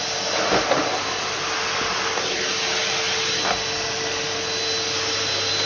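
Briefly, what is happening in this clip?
Scattered clicks and knocks of plastic parts as a Numatic Henry XL vacuum cleaner is handled and put together.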